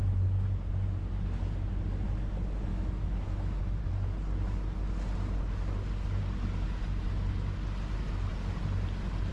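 A boat's outboard engine running steadily at low speed with an even low hum, moving an inflatable boat slowly over calm water.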